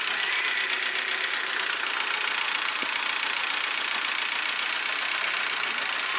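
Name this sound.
tractor engine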